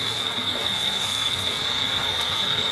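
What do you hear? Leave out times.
A steady high-pitched whine over an even hiss, slowly getting louder.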